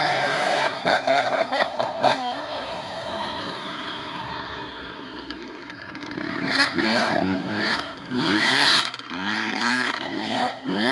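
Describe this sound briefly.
Dirt bike engine revving up and down as it is ridden.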